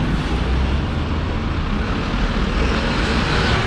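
Diesel engine and tyres of a Mitsubishi Fuso heavy dump truck, running steadily as it pulls out and drives past close by.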